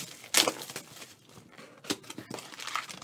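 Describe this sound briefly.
Plastic packaging crinkling and tearing as a black plastic pouch is opened by hand, with many sharp crackles.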